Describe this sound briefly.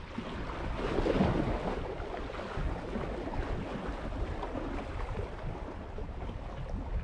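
Sea water washing and lapping at the shore.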